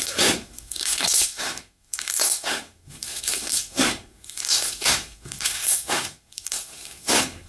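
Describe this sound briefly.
Crunchy slime studded with foam beads being squeezed and kneaded by hand, giving a crackling crunch with each squeeze.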